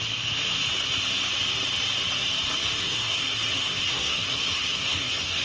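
Electric countertop food processor running continuously with a steady high whine, its blade chopping Oreo cookies into crumbs.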